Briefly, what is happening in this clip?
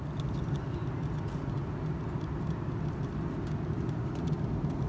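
Steady low cabin roar of an Airbus A330-300 in cruise, engine and airflow noise heard from an economy seat.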